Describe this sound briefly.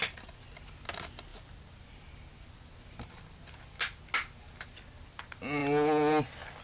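Scattered clicks and knocks of plastic DVD cases being handled.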